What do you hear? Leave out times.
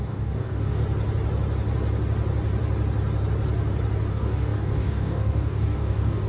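Cat 3406E straight-six diesel of a Freightliner FLD120 semi truck running steadily at road speed, with engine drone and road noise heard inside the cab.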